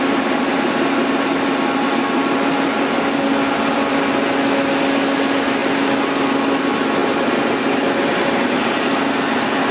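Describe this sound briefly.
Multitec G5 web offset printing press running, a steady mechanical hum and whir with a few steady tones.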